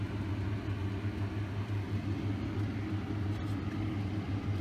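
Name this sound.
machine hum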